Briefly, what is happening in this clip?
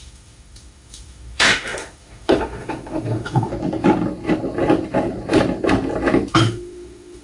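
Hand screwdriver backing screws out of a small metal block.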